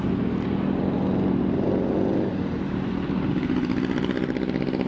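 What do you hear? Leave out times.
Sport motorcycles idling steadily at a stop, with another vehicle's engine revving up and pulling away through the intersection.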